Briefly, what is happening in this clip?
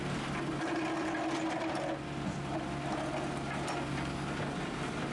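Volvo mini excavator's diesel engine running steadily under working load while its bucket digs and scrapes through soil and broken concrete rubble, with scattered crunches and knocks of rock against steel.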